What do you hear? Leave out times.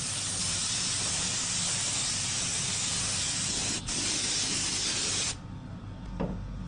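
Compressed-air spray gun spraying paint: a loud, steady hiss that stops and starts again several times as the gun is paused. A steady low hum runs underneath.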